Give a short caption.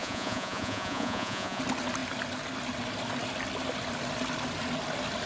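Muddy water swirling and draining steadily down a whirlpool hole, with a faint steady hum underneath.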